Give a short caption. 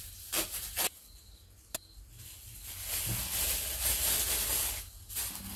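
Plastic masking sheeting and masking tape being handled and pressed over a windshield: a few short scratchy rustles and a sharp click.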